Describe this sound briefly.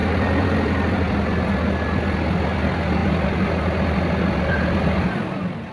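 Truck engine running steadily, with a higher whine that rises and falls over it and people talking. The sound comes in several short takes that cut off abruptly.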